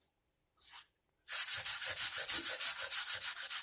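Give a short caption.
120-grit abrasive on a steel-rod crowning block scrubbed rapidly back and forth over mandolin frets, crowning them after levelling. Two long runs of quick strokes.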